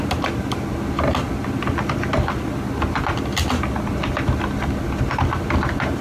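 Typing on a computer keyboard: faint, irregular key clicks, a few per second, with a couple of louder keystrokes.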